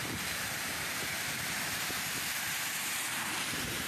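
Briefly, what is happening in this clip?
Sea surf washing in and breaking into foam against a rocky ledge.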